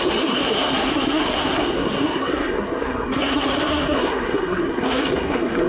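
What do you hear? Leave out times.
Drill press boring holes into a wooden board with a Forstner bit. The cutting noise swells and eases as the bit is fed in and drawn out several times.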